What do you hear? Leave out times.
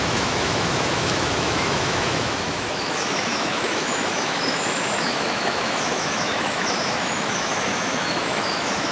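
Shallow mountain stream running over rocks: a steady rush of water.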